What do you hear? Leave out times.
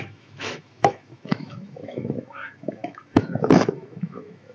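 A ladle stirring thick kidney-bean curry in a metal pan: irregular sharp knocks and scrapes of the ladle against the pan, with swishes of the stirred gravy in between.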